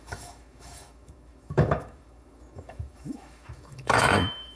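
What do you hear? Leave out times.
Coffee grounds being stirred in a metal portafilter under a dosing funnel: soft, quick scraping ticks.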